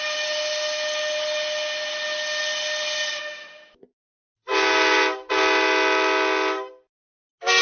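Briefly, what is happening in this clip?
A series of different train horns sounding one after another, each a chord of several steady tones: four short blasts.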